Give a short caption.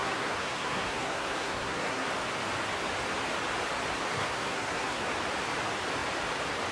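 Waterfall pouring and crashing in a steady, loud, even rush of water that never lets up.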